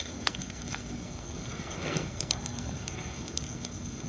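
Firewood burning in a fire pit, crackling with scattered sharp pops and a brief rush of flame about two seconds in. A faint steady high tone runs underneath.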